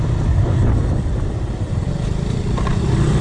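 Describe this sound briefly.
Motorcycle engine running steadily while riding along, with road noise.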